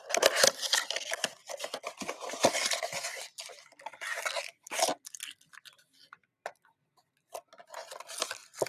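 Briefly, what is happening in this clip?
Panini Mosaic basketball card packs torn open by hand, their plastic and foil wrappers tearing and crinkling in three long spells with short pauses between.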